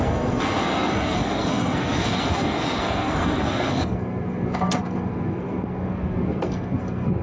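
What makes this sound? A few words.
aircraft engine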